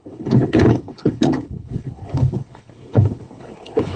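A string of sharp clicks and knocks, the loudest about three-quarters of a second in, with smaller ones after: handling noise from a phone being moved around while filming.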